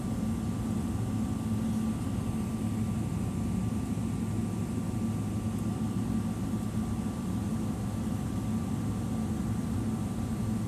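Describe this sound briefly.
Steady cabin hum inside a Boeing 777-300ER on the ground, its GE90 engines at idle, with a couple of faint steady whines over a deep drone. The sound does not build, so this is idle thrust while taxiing or holding, not the takeoff roll.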